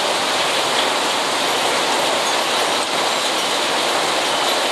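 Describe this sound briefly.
Steady rain pouring down onto a yard and street, an even hiss with no letup. Short high ringing tones sound now and then through it.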